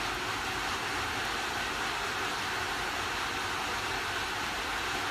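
Steady, even background hiss of room tone, with no distinct events.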